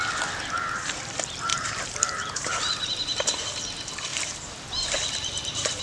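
Raw chicken pieces squelching and clicking as they are mixed by hand in a steel bowl. Birds call in the background with short, steady whistled notes, several in a row.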